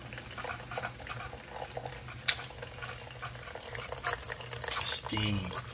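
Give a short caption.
Single-serve pod coffee brewer dispensing a thin stream of coffee into a stainless steel mug, the liquid trickling and splashing into the filling cup over a steady low hum.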